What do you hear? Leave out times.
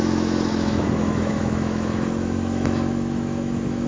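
Engine of an open off-road utility vehicle running at a steady pitch as it drives down a dirt track.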